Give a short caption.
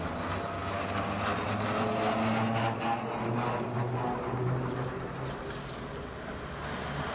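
Trolleybuses and street traffic passing.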